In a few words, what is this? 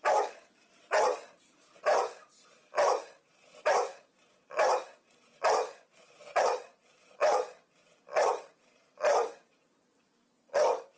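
dog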